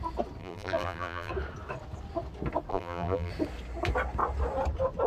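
A pen full of chickens, mostly roosters, making short, scattered calls that overlap throughout, with one sharp click about three and a half seconds in.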